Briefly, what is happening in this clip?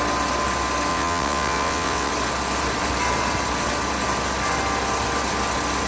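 2014 Payne PH13 2.5-ton heat pump outdoor unit running steadily in heat mode.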